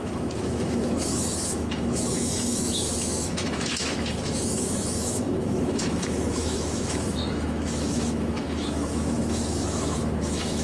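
Aerosol spray paint can hissing in a series of short bursts as lines are painted, over a steady low hum. A sharp click about four seconds in.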